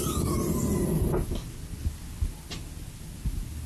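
A car's rear hatch being lifted open by hand: a falling creak that fades within the first half second, then low rumbling with a few faint clicks.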